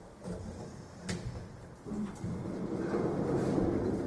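1993 Koch traction elevator car setting off: a sharp click a little over a second in, then a low rumble from the car moving in the shaft, building and getting louder from about two seconds in.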